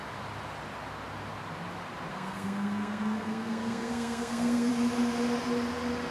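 Outdoor traffic noise under a motor's hum that comes in about one and a half seconds in, rises slightly in pitch and then holds steady.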